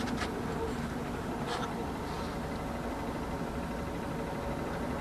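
Steady engine and running noise of a small city bus heard from inside the cabin, with a few short clicks near the start and one about two seconds in.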